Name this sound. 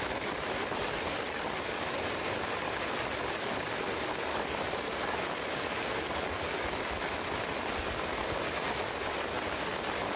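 rain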